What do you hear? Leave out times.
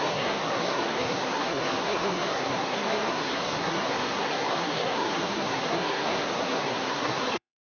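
Mountain stream rushing over rocky cascades.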